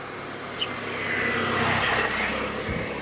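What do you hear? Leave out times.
A motor vehicle driving past.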